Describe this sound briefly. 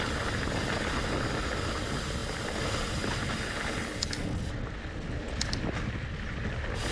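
Wind buffeting the microphone of a camera riding along on a mountain bike, mixed with the rumble and rattle of tyres on a dirt and rock trail.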